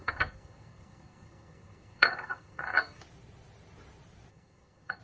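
A small drinking glass clinking against a hard tile floor: three pairs of short sharp knocks, each with a brief high ring. The loudest pair comes about two to two and a half seconds in.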